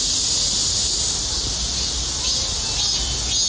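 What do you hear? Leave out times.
A 참매미 cicada (Hyalessa fuscata) singing.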